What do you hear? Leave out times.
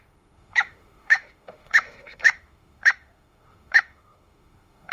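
Female green junglefowl calling.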